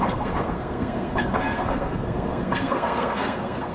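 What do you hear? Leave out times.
Diesel locomotive SFS 07 passing.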